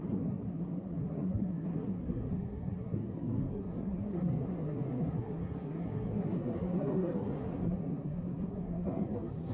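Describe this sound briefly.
Running noise of a JR West 225 series electric multiple unit heard from inside the carriage at speed: a steady low rumble of wheels on rail, with a few brief clicks.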